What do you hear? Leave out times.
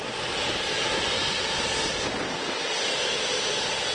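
Airliner engines running loud and steady, a dense rushing noise with a few faint steady tones through it.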